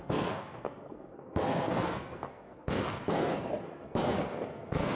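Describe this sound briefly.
Consumer aerial fireworks bursting overhead in quick succession.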